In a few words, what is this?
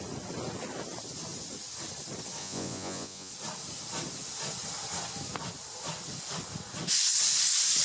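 steam locomotive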